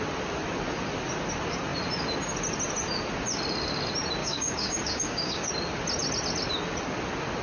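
Steady rush of a waterfall. From about a second in to near the end, a small songbird sings a quick, varied run of high chirps and trills over it.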